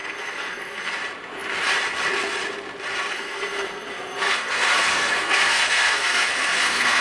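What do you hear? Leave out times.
Typhoon winds and driving rain gusting, with a steady low whistle running under the rushing noise.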